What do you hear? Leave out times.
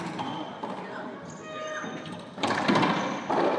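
Racquetball rally: several sharp cracks of the ball struck by racquets and hitting the court walls, each ringing out in the echoing court.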